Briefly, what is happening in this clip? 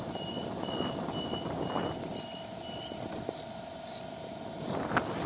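Sydney Trains Waratah A-set electric train standing at the platform with its electrical equipment giving a steady hum and whine.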